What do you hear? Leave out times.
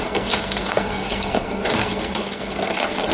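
Small cardboard box handled and picked at by hand: irregular light clicks, scrapes and rustles as fingers work at its taped flaps.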